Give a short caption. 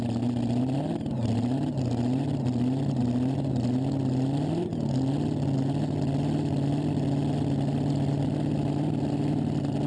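Supercharged V8 of a front-engine dragster, heard from the cockpit, idling with short throttle blips.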